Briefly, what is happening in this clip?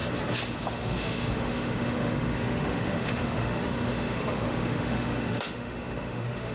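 Running noise of a 500 series Shinkansen heard inside the passenger car: a steady rumble and hiss with a faint steady hum. A few sharp clicks break through.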